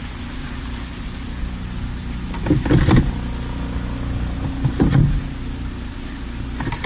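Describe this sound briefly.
Stock gear lever of a Nissan Sentra SE-R Spec-V six-speed manual being shifted from gear to gear.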